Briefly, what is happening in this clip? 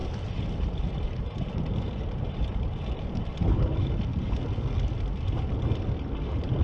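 Wind buffeting the microphone of a camera riding on a moving bicycle, with rumble from the tyres on asphalt.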